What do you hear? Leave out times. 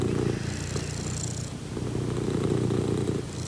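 Domestic cat purring close up.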